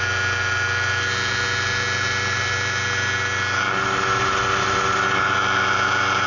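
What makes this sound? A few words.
paramotor engine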